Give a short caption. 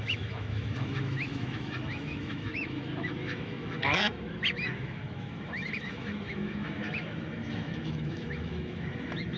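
Newly hatched ducklings peeping in many short, high chirps throughout.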